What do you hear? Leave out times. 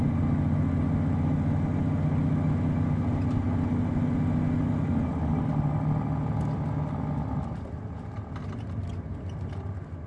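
Diesel coach engine, a Caterpillar C13 ACERT in a 2006 MCI D4500CL, running under way.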